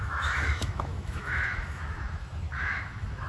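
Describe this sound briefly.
Crows cawing in the background.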